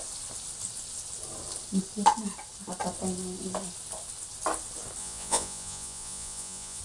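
Food frying in oil in a wok on a portable gas stove: a steady high sizzle, with a spatula clinking and scraping against the pan a few times as it is stirred.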